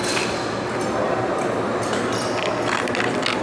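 A few light clicks and clinks of a plastic toy car handled against a glass tabletop, mostly in the second half, over a steady background hiss.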